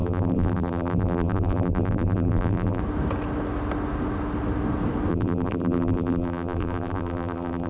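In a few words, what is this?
wind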